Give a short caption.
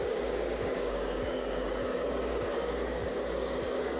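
Handheld hair dryer running steadily: an even rush of air with a faint low motor hum.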